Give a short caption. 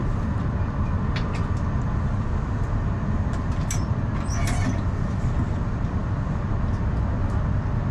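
Passenger coach of a moving train heard from inside: a steady low rumble of wheels running on the rails.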